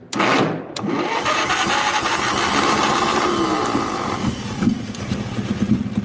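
The small gasoline pony (starting) engine of a John Deere 720 diesel tractor being started: a sudden loud burst as the starter kicks in, a few seconds of the electric starter whirring as it cranks, then the pony motor catching and putting unevenly. The engine is touchy and needs heavy choke, and the owner says it needs a tune-up.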